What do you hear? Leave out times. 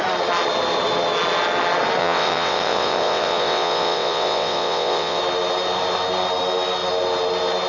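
Quadcopter drone's electric motors and propellers whining. It starts as a quieter whine.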